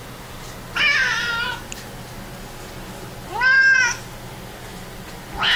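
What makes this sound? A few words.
cat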